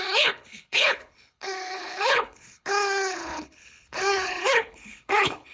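Pomeranian making a series of high-pitched whining growls over a bone, each call lasting up to about a second. Several calls end in a quick rise in pitch.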